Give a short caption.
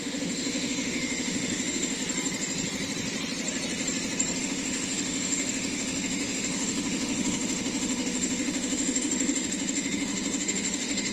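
Two-cylinder ELGi-model piston air compressor pump driven by a V-Guard electric motor, running steadily with a fast even chugging and hum.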